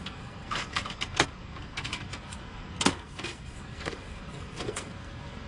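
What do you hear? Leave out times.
Camp stove and cooking gear being handled and put together: irregular metallic clinks, clicks and rattles, some ringing briefly.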